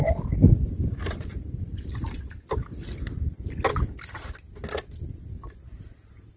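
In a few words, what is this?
water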